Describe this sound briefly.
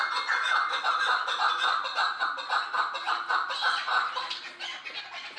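Chukar partridges calling in a fast, continuous chatter of repeated clucks.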